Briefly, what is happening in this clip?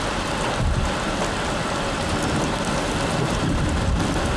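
Heavy rain pelting a moving vehicle's roof and windshield in a dense, steady patter.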